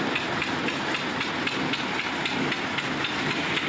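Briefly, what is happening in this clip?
Stationary engine running steadily, belt-driving a groundnut decorticator, with the dense rapid rattle of the machine shelling and sorting peanut pods.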